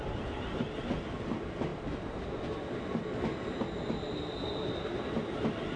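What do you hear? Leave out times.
A Class 350 electric multiple unit passing close by at the platform alongside a container freight train on the next track: steady wheel and rail rumble with irregular clicks of wheels over rail joints.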